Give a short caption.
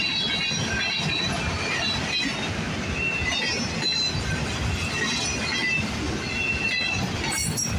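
Freight cars of a passing train rolling by at close range: a continuous clatter of steel wheels on rail, with frequent sharp metallic clinks and clanks from the cars.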